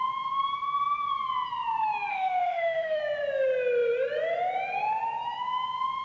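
A recorded ambulance siren wailing. The pitch rises for about a second, falls steadily for about three seconds, then rises again. It is the unprocessed original sample, with no Doppler pitch shift applied.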